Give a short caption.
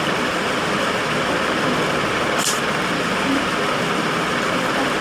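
Scissors cutting a sheet of cardboard.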